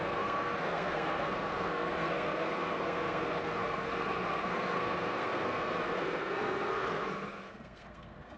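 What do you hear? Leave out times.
Farm tractor diesel engine running close by with a steady drone.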